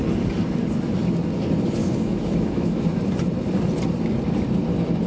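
Steady rumble of an Airbus A320's jet engines heard from inside the cabin as the airliner taxis onto the runway.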